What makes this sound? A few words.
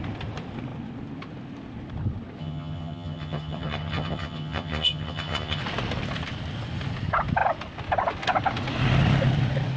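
knocking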